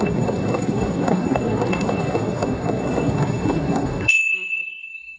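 Train-station background ambience: a steady low murmur with faint irregular clicks, like footsteps. About three and a half seconds in, a single bright ding chimes and rings out, fading over about a second, marking the quiz countdown clock.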